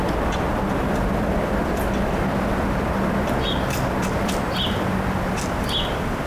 Poznan, Kraszewskiego, old zoo - magpie
a magpie sitting on a top of a wall and tapping its beak on a metal encasing on the top of the wall. Looked like it was trying to crack something on the hard surface. (roland r-07)
Poznań, Poland, 14 May